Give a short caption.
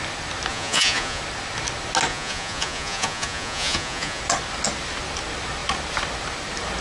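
Small, irregular clicks and taps of fingers working the edge of a white plastic MacBook top case, a dozen or so sharp clicks scattered through.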